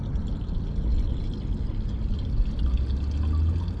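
Gasoline pouring through a plastic funnel into a mini bike's chrome fuel tank, a steady trickle of liquid.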